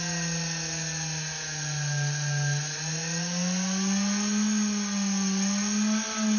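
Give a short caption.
Small reed-switched pulse motor (mini window motor) spinning up and running with a buzzing hum. Its pitch rises and falls several times as the rotor speeds up and slows down, over a steady high hiss.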